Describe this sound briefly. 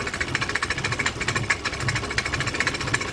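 Film projector running.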